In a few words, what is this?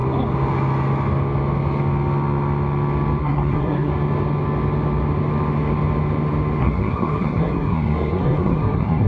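scooter engine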